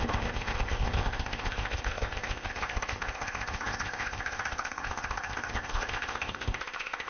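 Tractor engine sound: a steady, fast pulsing of about ten beats a second. Its low thump weakens about four and a half seconds in and drops out near the end.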